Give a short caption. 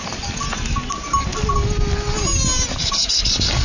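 Goats bleating, with a small livestock bell clinking again and again.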